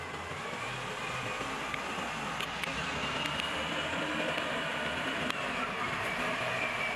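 Backhoe loader's diesel engine running steadily as the machine drives, with a faint high whine that slowly rises and falls.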